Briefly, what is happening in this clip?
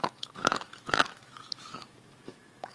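A person chewing and eating, with many short, irregular mouth clicks and smacks.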